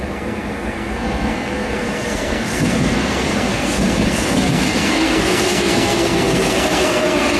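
A Seoul Subway Line 8 electric train pulls into the station, getting louder as it nears, with a couple of knocks from the wheels. About halfway in, its traction motors begin a whine in several tones that falls in pitch as the train slows.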